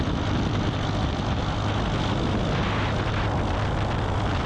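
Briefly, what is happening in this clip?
Motorcycle engine running steadily at cruising speed, with a constant low hum under heavy wind buffeting on the microphone.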